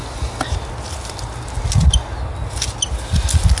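Small garden snips cutting back strawberry leaves: a few short, sharp snips with a faint metallic ring, about two seconds in and again around three seconds, over a low rumble of handling.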